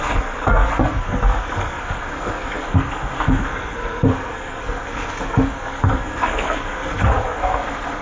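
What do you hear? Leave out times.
Tap water running into a stainless steel sink while a tumble dryer condenser unit is scrubbed with a brush, with about ten irregular knocks and bumps as the unit is handled against the sink.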